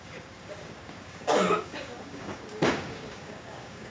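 A person coughs twice: a longer cough about one and a half seconds in, then a shorter, sharper one near three seconds.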